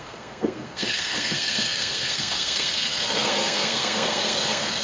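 Nitrous-oxide cream whipper dispensing: a few faint clicks, then about a second in a steady hiss starts as the lever is squeezed and whipped cream sprays out of the nozzle.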